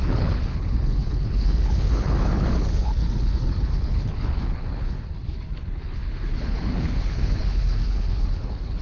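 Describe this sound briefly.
Airflow buffeting the microphone of a camera mounted on a hang glider's wing in flight.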